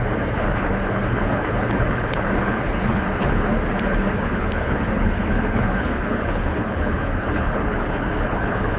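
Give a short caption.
Steady running noise inside a moving cable-car gondola: a low rumble and hum under a thin steady whine.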